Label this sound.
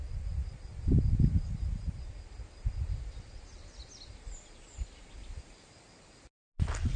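birds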